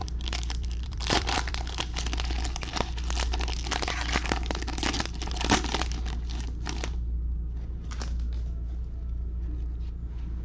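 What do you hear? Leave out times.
Plastic cellophane wrapper of a trading-card cello pack being torn open and handled by gloved hands.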